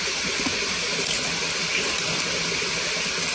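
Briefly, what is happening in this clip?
Steady, faint hiss of running stream water, with a few sharp clicks of a knife cutting bamboo.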